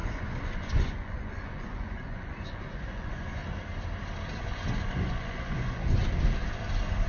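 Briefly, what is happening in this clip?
A car driving in city traffic: a steady low engine and road rumble.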